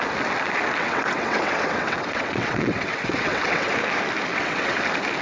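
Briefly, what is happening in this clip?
Steady rushing wind noise on the microphone of a camera riding on a moving mountain bike, with a few faint knocks.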